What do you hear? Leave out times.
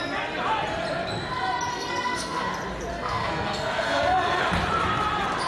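Basketball game in a gym: a ball bouncing on the hardwood court and players' feet moving, with spectators talking and calling out throughout, echoing in the large hall.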